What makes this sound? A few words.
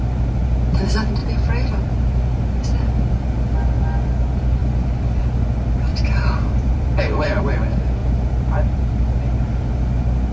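truck engine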